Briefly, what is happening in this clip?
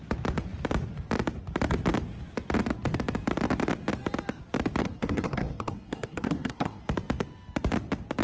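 Aerial fireworks going off.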